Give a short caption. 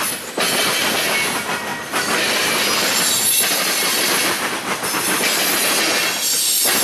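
Freight train of tank cars and covered hopper cars rolling past at close range: a loud, steady rush of wheels on rail with high-pitched wheel squeal.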